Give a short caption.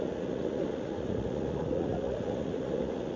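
Whitewater rapids rushing and churning close around an inflatable raft: a steady, unbroken rush of moving water.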